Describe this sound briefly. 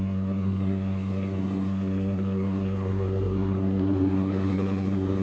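Steady drone of the jump plane's propeller engines heard inside the cabin.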